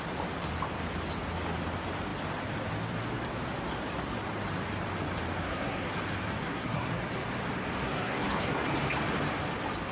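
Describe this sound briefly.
Steady rain falling, with scattered individual drops pattering.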